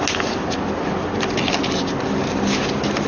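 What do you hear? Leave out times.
Crackling and clicking of a Kinder Joy's plastic cup and foil seal being handled and the foil peeled back.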